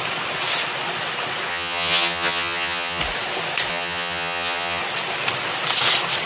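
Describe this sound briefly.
A steady high-pitched insect trill, like a cricket's, with many short clicks and snaps scattered irregularly over it.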